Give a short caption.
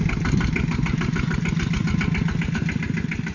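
Two-wheel walking tractor's engine running steadily in a rapid, even beat, working under load as it pulls a disc plough through dry soil.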